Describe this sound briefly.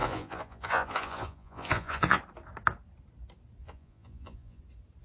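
Clear plastic wrapping and a plastic clamshell tray crinkling and rustling under handling, broken by sharp plastic clicks and knocks.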